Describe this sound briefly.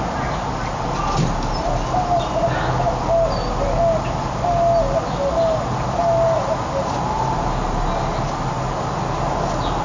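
A dove cooing in the background.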